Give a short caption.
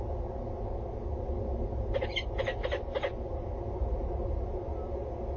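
Peregrine falcons calling in short runs of quick repeated notes.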